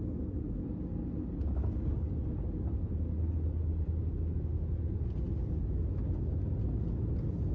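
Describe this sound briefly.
Cabin sound of an Airbus A320-216's CFM56 engines in reverse thrust during the landing rollout on a wet runway.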